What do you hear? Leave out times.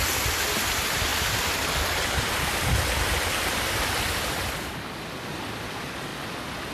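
Waterfall pouring down a rock face.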